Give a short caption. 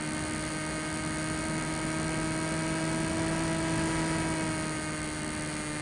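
Tek Sumo foam flying wing's electric motor and propeller running at a steady whine, recorded from the wing's own camera, with a hiss of rushing air.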